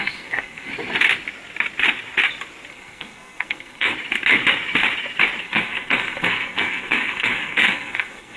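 Woven bamboo wall panel (amakan) crackling and snapping as it is pried and peeled off a wooden wall frame: a run of sharp, irregular cracks and clicks, thickest in the second half.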